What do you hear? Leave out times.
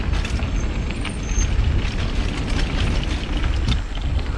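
Mountain bike riding over a dirt trail: tyres rolling, wind buffeting the microphone in a steady low rumble, and scattered knocks and rattles from the bumps.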